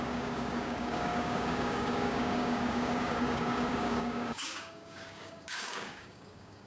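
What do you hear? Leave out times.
Concrete mixer running loudly, a steady hum under dense noise.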